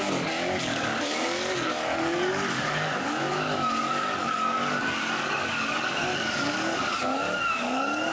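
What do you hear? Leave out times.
Cars doing donuts.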